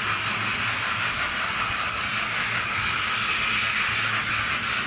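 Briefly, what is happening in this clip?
Sound decoder of an Arnold N-scale model of steam locomotive 41 001 playing a steady steam hiss with regular chuffs through its small speaker.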